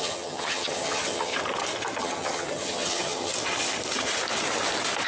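Bull moose moving in dry brush and snow: irregular clicks and knocks over a steady outdoor hiss.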